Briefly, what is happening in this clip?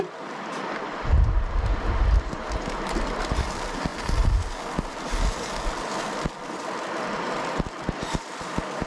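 Steady rushing of a fast river, with gusts of wind rumbling on the microphone now and then and scattered light clicks and knocks.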